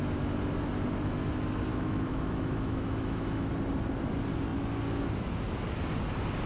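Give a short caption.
Royal Enfield Continental GT 650's 648 cc parallel-twin engine running at a steady cruise through an aftermarket Powerage exhaust, mixed with loud wind rush.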